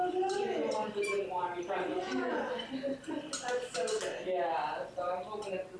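Speech: voices talking, with no words made out clearly.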